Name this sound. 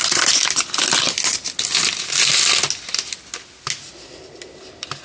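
card pack wrapper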